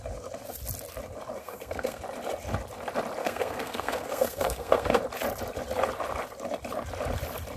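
Small waves lapping and washing over a pebbly shoreline, a faint steady fizzing wash with small crackles.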